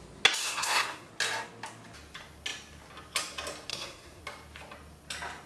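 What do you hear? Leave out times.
Steel tube and scissor car jack clinking and knocking against each other and the steel table top as they are handled and fitted together.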